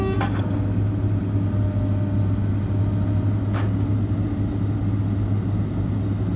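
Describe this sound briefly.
Komatsu PC210LC excavator's diesel engine running steadily with a low, even hum while the arm is worked.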